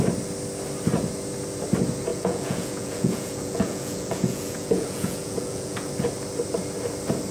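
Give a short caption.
A ball of buckwheat soba dough being kneaded by hand in a lacquered wooden kneading bowl.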